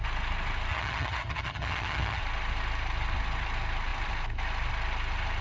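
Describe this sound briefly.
Catamaran's inboard diesel engine idling steadily, heard close up from inside the engine compartment.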